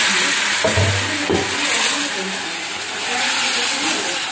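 Hot tempering oil with garlic, cumin and curry leaves sizzling in a small metal pan as kadhi is ladled into it. A metal ladle clinks against the pan twice, about a second and one and a half seconds in.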